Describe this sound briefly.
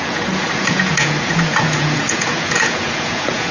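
Hook pick working the spring-loaded pin stacks of a 5-pin Kwikset KIK lock cylinder under tension: light, sharp metallic clicks, about ten, at irregular intervals.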